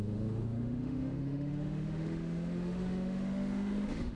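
Turbocharged 2.5-litre flat-four of a Subaru WRX STI hatchback running on an E85 tune, heard from inside the cabin under acceleration. The engine note climbs steadily for about four seconds, then a short hiss and a drop in pitch come with an upshift.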